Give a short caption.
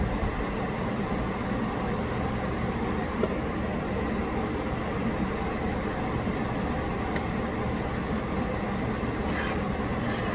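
Steady mechanical hum.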